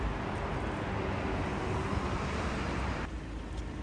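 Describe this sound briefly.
City street traffic: cars and buses driving past, a steady rush of tyres and engines.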